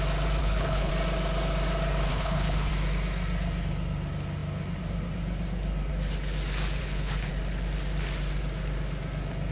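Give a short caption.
Alfa Romeo GT 3.2's Busso V6 cold-started after standing ten months.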